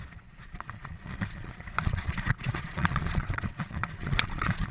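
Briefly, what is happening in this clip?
Mountain bike ridden fast down a dirt forest trail: the tyres rumble over the ground and the bike rattles and clicks over bumps, with wind buffeting the microphone.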